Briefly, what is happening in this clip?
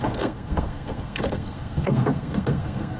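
Plastic water-barrier sheet on a van's inner door panel crinkling and rustling as it is pressed back into place, with scattered light clicks and taps.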